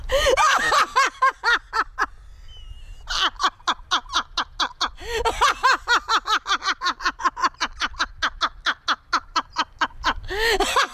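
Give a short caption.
A woman laughing hard and uncontrollably.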